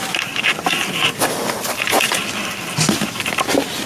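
Scattered light clicks and taps at irregular intervals from hand work with small grey sky-shot casings and a stick in a small tin of paste; the sharpest tap comes about two seconds in.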